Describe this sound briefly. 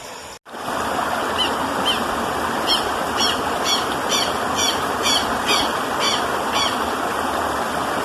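Shallow creek water running steadily over rocks.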